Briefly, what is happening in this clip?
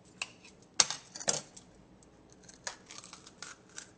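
Kitchen knife cutting a green bell pepper and an onion on a cutting board.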